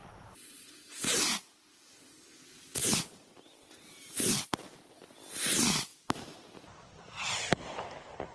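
Bottle rockets launching one after another from a rack, set off in turn by a chain of cake fuse. There are five rushing whooshes about a second and a half apart, each dropping in pitch, with three sharp cracks of rockets bursting in between.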